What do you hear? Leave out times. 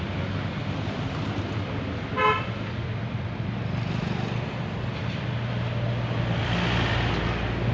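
Vehicle horns honking in a stalled traffic queue over steady engine and road noise.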